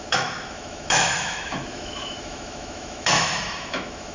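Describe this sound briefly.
A hammer striking the steel of a car's crushed front-end structure during collision repair.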